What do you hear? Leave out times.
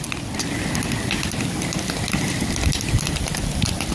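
Log campfire crackling, with frequent sharp, irregular pops over a low rumble.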